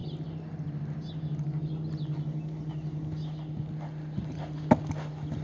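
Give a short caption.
Horse cantering on a sand arena, its hoofbeats coming in a loose rhythm.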